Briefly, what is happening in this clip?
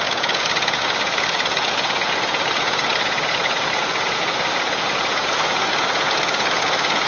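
A wooden fishing boat's engine running steadily, mixed with the constant wash of surf breaking on the beach.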